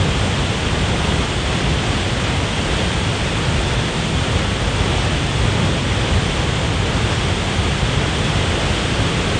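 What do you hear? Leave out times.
Big waterfall pouring into a churning plunge pool: a steady, unbroken rush of falling water.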